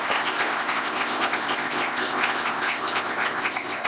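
Audience applauding, a dense, steady clapping that fades near the end.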